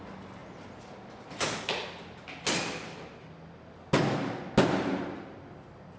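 Heavy bangs on a pair of double doors, about six at uneven intervals, each ringing on with a long echo. The loudest two come about four and four and a half seconds in.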